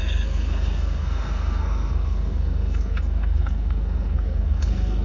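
Steady low rumble of a car running, heard from inside the cabin, with a few faint clicks in the second half.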